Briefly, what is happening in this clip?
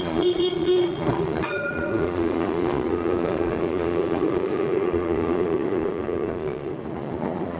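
Trams running past on street track, W class heritage trams and a modern articulated tram, with a steady rumble of wheels on the rails mixed with road traffic.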